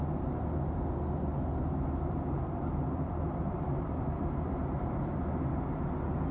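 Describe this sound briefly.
Steady jet airliner cabin noise, the low drone of the engines and the rush of air, inside a TUIfly Boeing 737 in flight.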